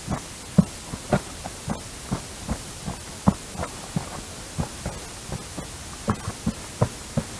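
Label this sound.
footsteps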